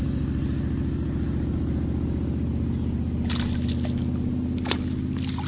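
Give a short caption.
A steady low motor-like hum made of several pitches.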